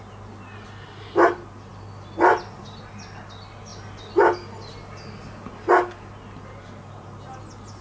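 A dog barking four single, sharp barks, one to two seconds apart. Near the end a small bird twitters in a quick run of high chirps.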